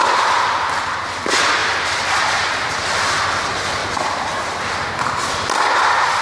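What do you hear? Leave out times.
Tennis balls struck with a racket and bouncing on an indoor clay court.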